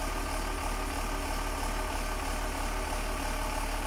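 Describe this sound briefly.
Diesel engine of a truck carrying a Palfinger SPK23500 knuckle-boom crane, running steadily while it powers the crane's hydraulics as the boom moves.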